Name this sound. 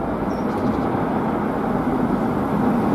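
diesel locomotive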